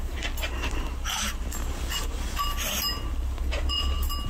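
Small flat-faced dog panting and snuffling in short breaths, with a few faint, brief high squeaks.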